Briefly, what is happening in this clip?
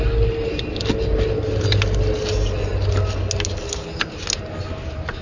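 Rubber hoses and plastic fittings being handled and pulled in a car's engine bay: scattered light clicks and rubbing.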